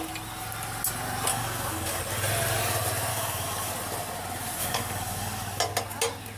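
Metal clicks and a scraping rub as the engine-bed bolt is pushed through the engine and chassis mounting holes of a TVS 50 moped, with a few sharp metal taps about five and a half seconds in. A low steady hum runs underneath.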